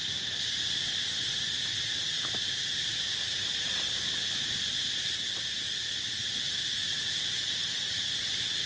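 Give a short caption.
Steady insect chorus, a continuous high-pitched buzzing drone that does not change.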